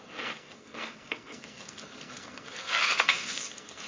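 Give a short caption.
A thin sheet of ice being bitten and chewed.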